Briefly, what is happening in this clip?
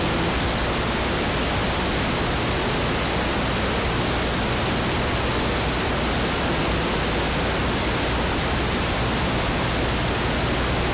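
Loud, steady hiss of static-like noise that covers the whole sound range and never changes, with no other sound standing out from it.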